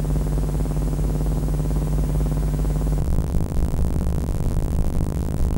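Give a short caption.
Steady low electrical hum with a faint hiss above it, with no other sound.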